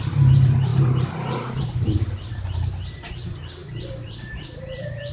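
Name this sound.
bird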